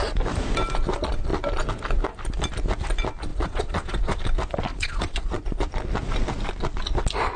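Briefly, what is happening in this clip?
Close-miked eating of chilli-oil-soaked tofu skin and sour bamboo shoots: chewing and wet mouth clicks in quick succession.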